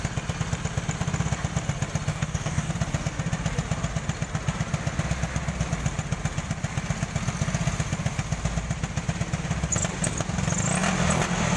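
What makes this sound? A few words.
ATV engine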